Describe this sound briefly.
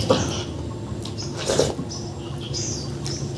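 Eating by hand: chewing and a few sharp wet smacks from a meal of rice, dal and fish.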